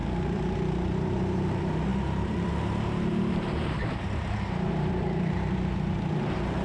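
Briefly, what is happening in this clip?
Onboard sound of a racing go-kart at speed.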